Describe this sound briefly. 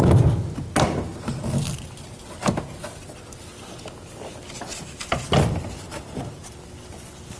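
Plastic grille and bumper trim parts knocking and rubbing as they are handled and lined up by hand: scattered clicks and thunks.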